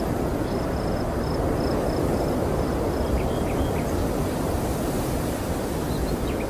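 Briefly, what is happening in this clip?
Open-field outdoor ambience: a steady wind rush over grass, with short series of high, quick chirps coming and going throughout.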